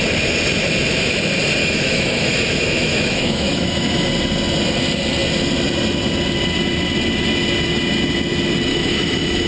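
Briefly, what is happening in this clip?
Military helicopter's turbine engines and rotor running, heard from inside the cabin: a loud, steady whine over a dense rushing noise.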